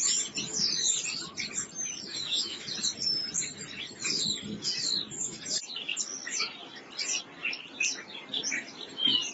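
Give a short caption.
Many small songbirds chirping and twittering at once: a dense stream of short, high, overlapping chirps that barely lets up.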